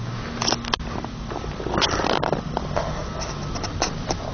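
Rustling and light knocks from a handheld phone being carried while walking, with one sharp click about a second in.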